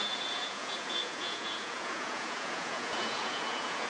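Steady traffic noise from cars, auto rickshaws and trucks, their tyres hissing on a wet road. A thin high tone comes and goes in the first two seconds and again just after three seconds.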